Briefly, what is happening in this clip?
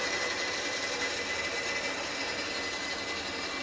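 DoAll C-4 horizontal band saw running, its blade cutting through square steel tubing.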